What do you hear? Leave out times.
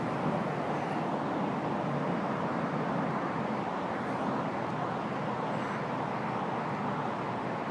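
Steady hiss of road traffic, swelling as cars pass.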